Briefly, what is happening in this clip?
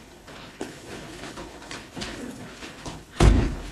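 Actors' feet stepping and stamping on a stage floor: scattered light knocks.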